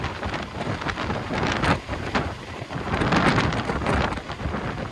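Wind buffeting the microphone in gusts, over the noise of a Kamov Ka-32A coaxial-rotor helicopter hovering overhead with a slung load.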